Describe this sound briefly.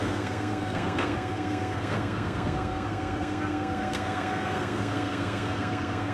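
Hydraulic excavator's engine running at a steady hum while it demolishes a brick building.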